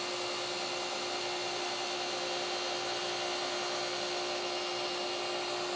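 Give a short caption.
Table saw ripping a wet, green elm branch: the spinning blade makes a steady hum over continuous cutting noise.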